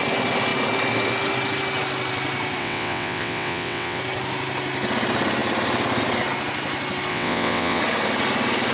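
Four-wheeler's engine running under load on a rutted dirt trail climb, with its automatic transmission. The engine gets louder about five seconds in and again near seven and a half seconds in.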